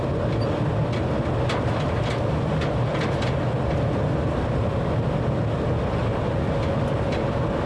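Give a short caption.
Train running at speed heard from the driver's cab: a steady low rumble with a constant whine over it and scattered light ticks from the wheels on the track.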